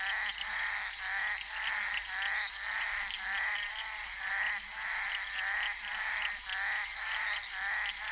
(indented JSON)
{
  "title": "crapaux buffle",
  "description": "enregistré sur le tournage Bal poussière dhenri duparc en février 1988",
  "latitude": "5.29",
  "longitude": "-3.29",
  "timezone": "Europe/Berlin"
}